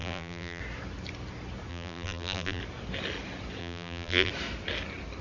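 Close-up mouth sounds of chewing and biting crunchy curly fries: scattered short crunches, the loudest about four seconds in.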